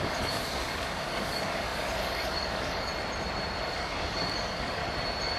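Freight train of boxcars and tank cars rolling past on the rails: a steady rolling noise with a thin, steady high wheel squeal over it that stops near the end, just before a brief, sharper high screech.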